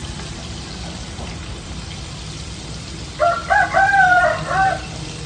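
A rooster crows once, about three and a half seconds in, a call lasting about a second and a half. Under it runs the steady sizzle of battered squid rings frying in hot oil in a wok.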